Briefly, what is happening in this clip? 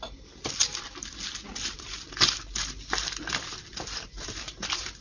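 Bursts of crinkling and rustling, with a few sharp knocks.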